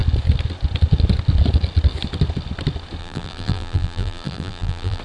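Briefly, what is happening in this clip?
Computer keyboard typing in quick, irregular keystrokes, each with a dull low thump as well as a click.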